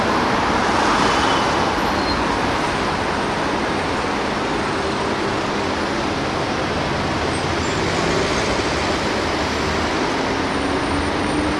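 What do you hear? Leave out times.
Steady road traffic noise from dense, slow-moving cars in a multi-lane city street, with a few vehicles briefly revving up.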